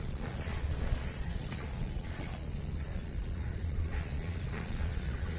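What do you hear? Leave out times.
Insects droning steadily at a high pitch.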